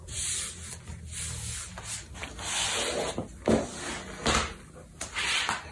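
A hand rubbing and sliding square carpet tiles across a floor while they are being fitted together, giving a scratchy, rasping friction noise. Two louder thumps come a little under a second apart near the middle.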